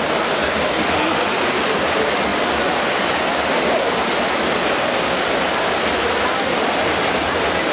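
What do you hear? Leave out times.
Indoor swimming pool during a race: a steady, even wash of splashing water with echoing crowd voices mixed in.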